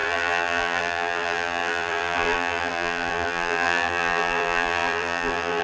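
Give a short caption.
PT-31 air plasma torch on a 40-amp cutter cutting through steel sheet. The plasma arc and air jet make a steady, continuous hiss throughout.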